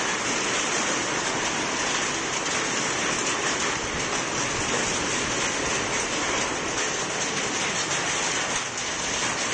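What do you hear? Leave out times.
Hailstorm: hail mixed with rain falling heavily and pelting the ground and surfaces outside, a dense, steady clatter that never lets up.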